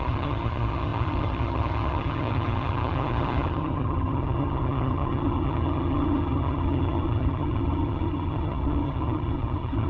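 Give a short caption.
Motorcycle riding on the road: the engine runs steadily under strong wind and road noise.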